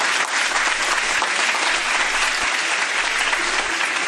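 A crowd applauding, many hands clapping at a steady level.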